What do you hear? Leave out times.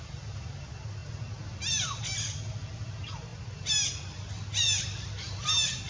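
Newborn kittens mewing.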